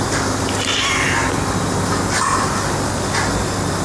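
Domestic cat meowing twice: once about a second in and again, louder and shorter, a little past the halfway mark.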